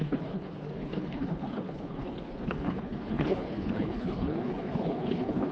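Small boat at sea: water slapping and splashing against the hull with irregular sharp splashes, and wind buffeting the microphone.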